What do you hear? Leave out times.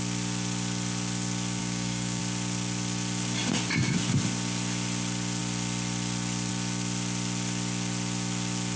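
Steady electrical hum with a layer of hiss from the microphone and audio chain.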